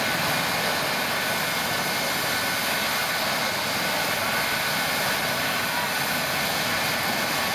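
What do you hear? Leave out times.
Eurocopter EC135 helicopter running on the ground, its twin turbines and main rotor turning at a steady speed: a steady high whine over an even rushing noise, with no change in pitch or loudness.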